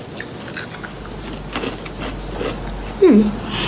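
Chewing and faint crunching of a homemade Nutella cookie, close to the microphone. About three seconds in, a voice gives a falling 'mmm' that settles into a steady low hum.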